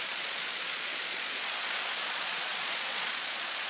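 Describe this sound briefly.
Mountain stream rushing down a small rocky cascade in a steady loud rush.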